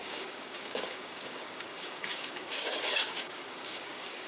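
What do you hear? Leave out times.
Hands scraping damp, crumbly bath bomb mixture around a stainless steel bowl and packing it into a two-piece round mold.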